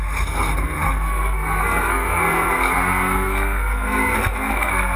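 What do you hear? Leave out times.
Fiat Panda rally car's engine heard from inside the cabin at stage pace, its note rising and falling over and over as it accelerates hard, shifts and eases off for corners.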